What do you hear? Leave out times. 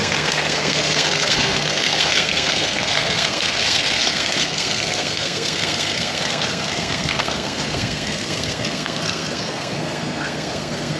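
Outdoor background: a steady hiss that slowly fades, over a low steady hum, with a few faint ticks.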